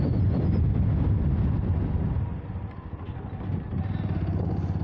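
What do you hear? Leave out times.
Wind buffeting the microphone over the steady running and road noise of a moving vehicle, heard from on board.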